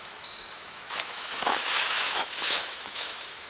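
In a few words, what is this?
crickets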